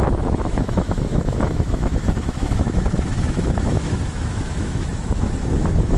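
Wind buffeting the microphone of a moving motorbike, a loud low rumble with rapid crackles that swells slightly near the end.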